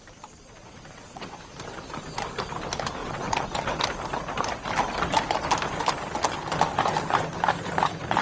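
Horses' hooves clip-clopping on hard paved ground as a team pulls a chariot, faint at first and growing louder and closer from about one and a half seconds in, with many overlapping hoof strikes.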